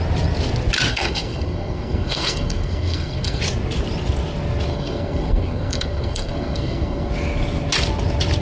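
Pruning shears snipping plant stems and leaves: a handful of sharp, irregular snips and clicks, the loudest about a second in, over a faint steady hum.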